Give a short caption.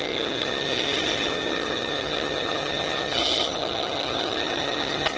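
Radio-controlled model wheel loader and trucks working in sand.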